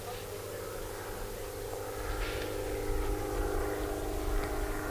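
A steady engine drone with a low rumble underneath, holding at an even pitch throughout.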